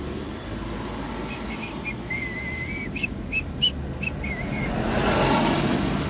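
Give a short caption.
Traffic heard from inside a car waiting in a queue. A double-decker bus's engine rumbles as it draws close alongside.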